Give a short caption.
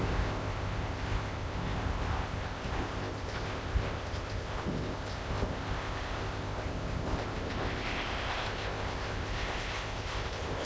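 Freight train of autorack cars rolling past close by: a steady low rumble of steel wheels on the rails, with scattered clicks and knocks from the wheels and cars.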